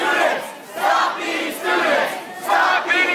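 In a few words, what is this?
crowd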